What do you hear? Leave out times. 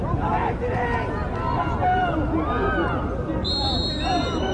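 Many voices from players, sidelines and spectators shouting over each other during a football play.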